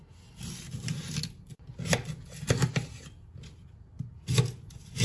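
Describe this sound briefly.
Kitchen knife working a chayote on a bamboo cutting board: irregular scraping and cutting strokes with light knocks on the wood, over a low steady hum.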